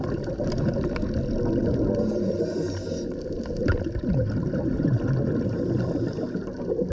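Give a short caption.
Muffled underwater sound from a scuba dive: a low, steady rumble of water.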